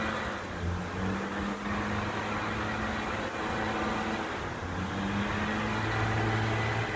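Garbage truck engine running at a distance, a low steady drone whose pitch shifts slightly now and then.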